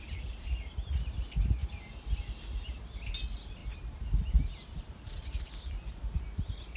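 Wild birds chirping and singing, many short calls overlapping, with wind buffeting the microphone in uneven gusts.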